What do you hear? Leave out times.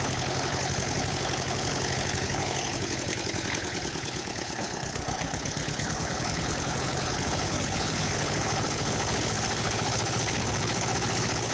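Ursus C-330 tractor's two-cylinder diesel engine running under way, a rapid, even train of firing pulses.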